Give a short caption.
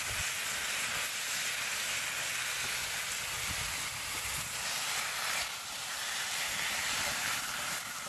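Hot dogs and onions sizzling in a cast iron skillet.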